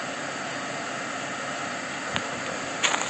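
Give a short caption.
Steady hiss of outdoor background noise on a handheld phone's microphone.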